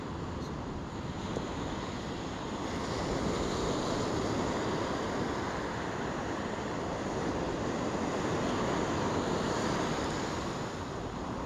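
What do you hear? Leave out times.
Ocean waves breaking and washing up the shore.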